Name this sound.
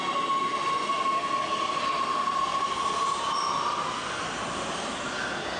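metro train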